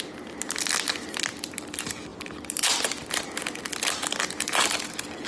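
Foil trading-card pack wrapper crinkling and tearing as it is pulled open by hand: a run of irregular crackles, the sharpest about two and a half seconds in.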